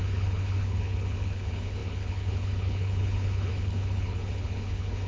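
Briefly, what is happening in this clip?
Steady low machinery rumble and hum, even and unchanging throughout, strongest in a deep hum.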